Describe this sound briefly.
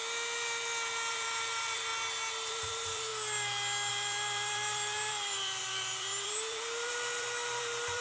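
Dremel rotary tool with a small buffing wheel, polishing a cast-aluminium rocker box coated in metal polish. It spins up to a steady high whine, and the pitch sags a few times as the wheel is pressed into the metal.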